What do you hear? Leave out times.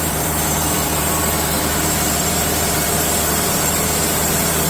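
TimberKing 2020 bandsaw sawmill running, its Kasco band blade cutting through a hardwood log under a steady engine drone, a blade its operator has just judged dull.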